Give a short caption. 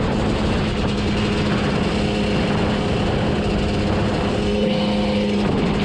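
Yamaha Banshee's twin-cylinder two-stroke engine running at steady speed under way, with wind noise on the microphone.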